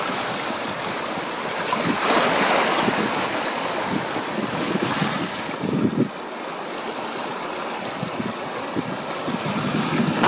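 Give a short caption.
Sea surf and wind: a steady rushing hiss that swells and eases in waves, with wind buffeting the microphone.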